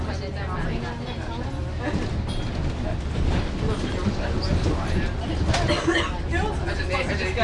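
Cabin sound of a moving double-decker bus from the upper deck: a steady low engine drone under indistinct passenger chatter.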